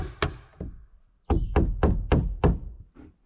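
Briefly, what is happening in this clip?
Hammer driving nails into fresh-milled knotty pine studs of a wall frame: several runs of quick, sharp strikes with short pauses between runs.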